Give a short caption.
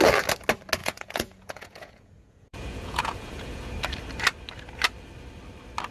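A car tyre rolls slowly over a series of objects and crushes them, in several short clips one after another: sharp cracks, snaps and pops of plastic and water balloons giving way, with the car's engine running low in the first clip.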